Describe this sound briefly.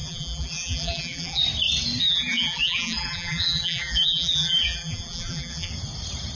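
Birds calling in three bouts of quick, chirpy notes, over a steady high hiss.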